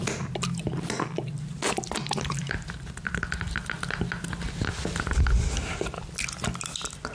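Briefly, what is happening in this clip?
Close-miked mouth sounds of a man licking, sucking and biting a hard rainbow candy cane: a dense run of wet clicks and taps of the hard candy against teeth and lips.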